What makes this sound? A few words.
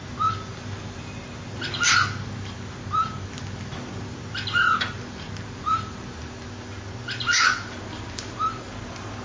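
cockatiel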